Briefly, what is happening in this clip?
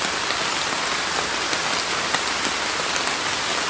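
Steady rain: an even hiss with a fine patter of drops, unchanging throughout.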